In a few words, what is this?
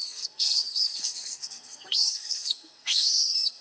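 monkey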